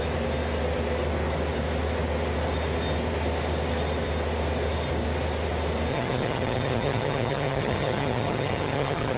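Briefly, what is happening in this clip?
Scania N230UD double-deck bus heard from inside the passenger saloon while cruising at a steady speed: the five-cylinder 9-litre Scania DC09 diesel and road and tyre noise make a loud, steady low drone with a faint steady whine.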